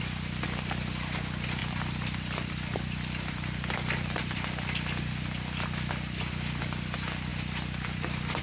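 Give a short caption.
Light rain outdoors: scattered drips and taps over a steady low hum.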